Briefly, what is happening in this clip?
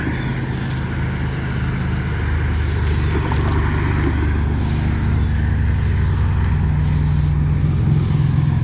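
A motor vehicle's engine runs steadily close by, a low hum that grows gradually louder.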